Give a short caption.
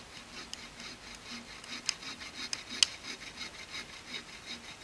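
A hand saw cutting through a log for firewood, faint: a few sharp clicks first.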